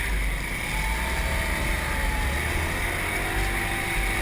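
A small motor scooter's engine running, a faint whine that bends slowly in pitch over a steady low rumble.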